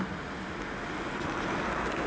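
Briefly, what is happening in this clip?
Vehicles passing on a slushy, snow-covered street, their tyre hiss swelling and fading several times, with the low rumble of a diesel ambulance engine as the ambulance moves off. No siren is sounding.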